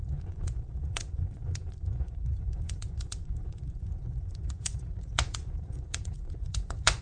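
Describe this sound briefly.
Wood fire crackling, with irregular sharp pops scattered throughout, a few louder than the rest, over a steady low rumble.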